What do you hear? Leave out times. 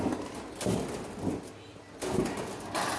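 Thin stainless steel sheets being handled and cut with long-handled hand shears: irregular scraping, flexing and clanks of the metal.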